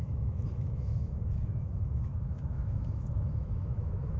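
Wind buffeting an open-air microphone: a steady, unsteady-edged low rumble with no engine tone in it, with a few faint ticks of handling.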